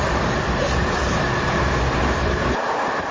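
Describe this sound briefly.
Tram running along street rails, heard from inside the car.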